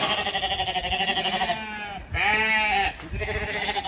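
Zwartbles lambs bleating, three bleats in turn, the first long and quavering. A sharp knock at the very start.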